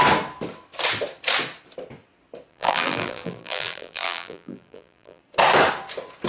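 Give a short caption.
Nerf Hyper Impulse-40 blaster being primed and fired over and over.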